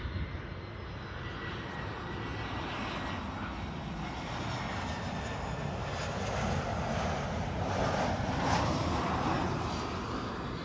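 Jet airliner passing low overhead on its landing approach. The engine noise swells to a peak about eight and a half seconds in, then eases off as it goes away.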